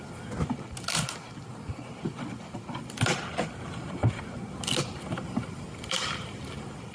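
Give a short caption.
A series of about seven sharp wooden knocks and clicks, irregularly spaced, as the wooden hive boxes and a small wooden box on the hive are handled and tapped with a hive tool.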